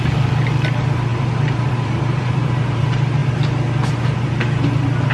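A steady low hum with scattered light taps and clicks as stir-fried tomato and onion slide out of a frying pan onto a plate.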